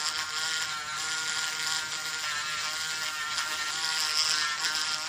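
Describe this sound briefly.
A podiatry nail drill running with a steady whine while its burr grinds down a thick, yellowed big toenail.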